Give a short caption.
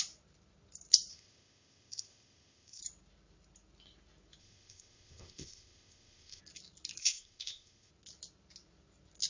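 Shells being pulled off cooked shrimp by hand: irregular crisp crackling and snapping of shell, in short clusters with gaps between.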